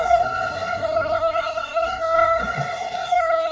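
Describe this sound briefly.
Rotating outdoor warning siren sounding a steady alert tone during a test.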